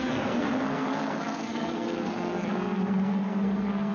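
A pack of historic rallycross cars, VW Beetles among them, accelerating hard off the start line with several engines revving loudly together, their note steadying as they pull away.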